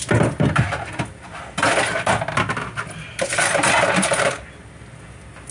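Dishes and utensils clinking and clattering at a kitchen sink in several short bursts, as items are rinsed and set into a wire dish drying rack.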